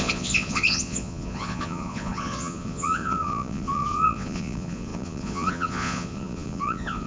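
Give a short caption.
Young macaques calling.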